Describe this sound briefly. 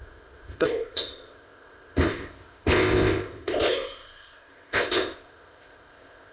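A black steel frying pan and metal spatula being handled: a series of separate knocks, clatters and scrapes of metal.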